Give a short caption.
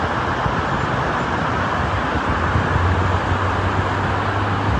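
Steady hiss of city road traffic on a busy multi-lane boulevard, heard from high above.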